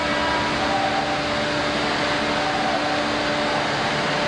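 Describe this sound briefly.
Steady shipboard machinery hum with a loud hiss, the kind of constant drone heard in an aircraft carrier's hangar bay.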